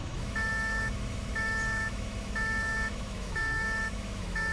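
Forklift warning beeper in a VR forklift-driving simulator: a half-second beep repeating about once a second, over a steady low engine hum.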